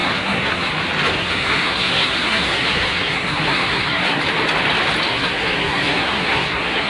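Rain falling steadily on the roof of a box truck, heard from inside the box: an even hiss with scattered faint drop ticks.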